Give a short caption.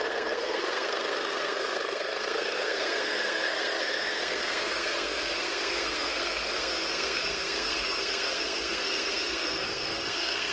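Electric four-motor gearbox spinning a 3D-printed two-stage water jet through printed spur gears.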